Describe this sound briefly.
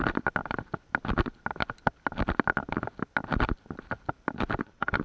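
Constant, irregular crackling and rumbling noise on the microphone of a camera carried while walking.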